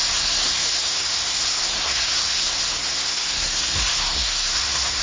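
Flour-dredged chicken wings deep-frying in hot oil in a wok, a steady high-pitched sizzle. A couple of soft low knocks about three and a half seconds in.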